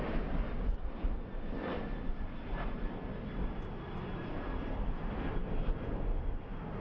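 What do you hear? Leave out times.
Boeing 737 jet airliner's twin turbofan engines at climb power just after takeoff: loud, steady jet noise with a rough, crackling edge.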